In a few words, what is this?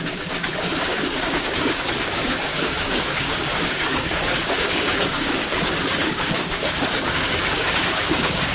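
horses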